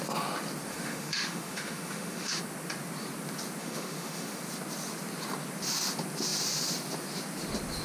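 Rubber bicycle tire being worked onto a wheel rim by hand: faint rubbing and scraping of the tire against the rim, with a few short clicks in the first few seconds and a brief hiss about six seconds in.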